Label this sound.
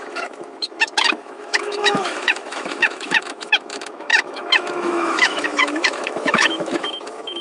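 handling noise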